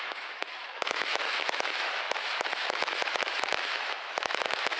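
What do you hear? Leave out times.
Aerial fireworks bursting.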